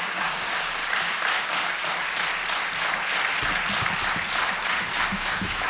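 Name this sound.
applause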